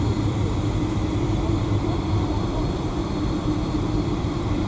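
Boeing 757-300's jet engines idling, heard inside the passenger cabin as a steady, even hum with a deeper drone beneath it.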